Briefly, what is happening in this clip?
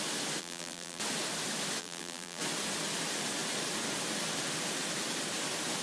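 Waterfall pouring into a rocky plunge pool: a steady, even rush of falling water.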